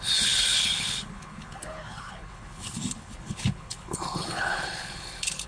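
Light handling noises of a small circuit board and its components in the fingers: a few sharp clicks, with a loud hiss lasting about a second near the start and a softer one later.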